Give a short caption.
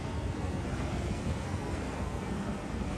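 Steady city street ambience: a low, even rumble of traffic and background noise with no distinct single event.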